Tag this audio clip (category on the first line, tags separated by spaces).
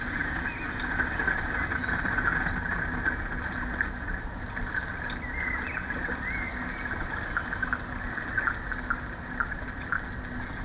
Soundscapes > Nature
alice-holt-forest artistic-intervention data-to-sound Dendrophone field-recording modified-soundscape natural-soundscape nature phenological-recording raspberry-pi sound-installation soundscape weather-data